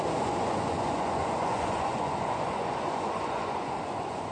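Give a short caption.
Tokyo Metro Tozai Line electric train pulling out of the station: its motor whine rises steadily in pitch as it gathers speed over the rumble of wheels on rail.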